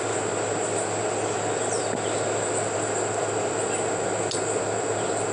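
Steady high-pitched insect trill over a low outdoor hiss, with two faint short clicks, about two seconds and four and a half seconds in.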